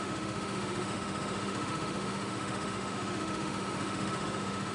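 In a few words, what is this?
air compressor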